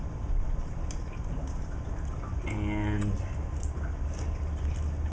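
Scattered light metallic clicks and taps from a screwdriver and the parts of a 1928 Maytag 92 engine being handled while its gear cover is screwed down, the sharpest cluster just at the start. About two and a half seconds in, a person hums briefly.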